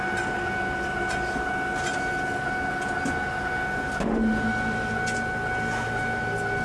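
Steady mechanical hum inside a parked 1999 Ford Mustang GT, with a single sharp knock about halfway through. After the knock a lower steady hum comes in.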